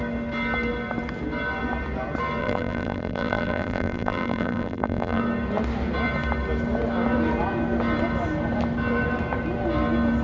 Tyn - Tyn Bells
Bells ringing at 6pm on a Sunday
Praha 1-Staré Město, Czech Republic, 12 April